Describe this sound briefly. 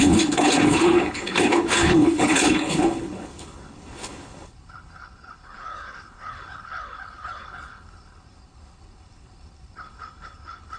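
Birds calling.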